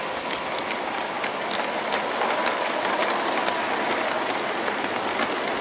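LGB garden-scale model freight train rolling past on its track: a steady rolling rattle scattered with many small irregular clicks from the wheels and wagons.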